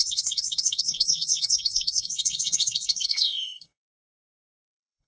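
European goldfinch singing a fast run of repeated high twittering notes, about eight a second. The run ends with a falling note a little before four seconds in and cuts off abruptly.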